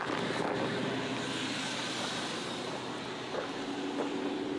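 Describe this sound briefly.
Mazda 6's 2.0-litre four-cylinder petrol engine idling steadily, heard from beneath the car, with its hum lying under a loud rushing noise.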